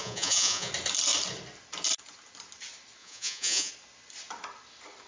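Metal parts handled on a wooden workbench: a scraping, rubbing noise for about two and a half seconds, then a few sharp clicks as pieces are set down.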